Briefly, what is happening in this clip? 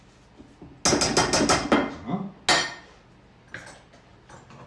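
Metal ice cream scoop knocking against a stainless steel mixing bowl.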